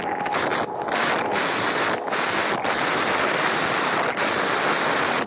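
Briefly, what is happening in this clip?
Loud rushing of spray and water along a speeding motorboat's hull, mixed with wind buffeting the microphone.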